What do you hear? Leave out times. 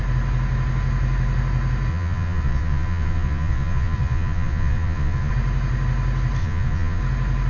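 Bucket truck's engine running steadily at an even pace, with a constant low hum and a faint steady whine above it.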